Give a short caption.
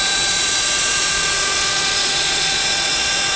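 Steady hiss with a faint electrical hum and a few thin, constant whine tones: the background noise of the soundtrack, with no distinct sound event.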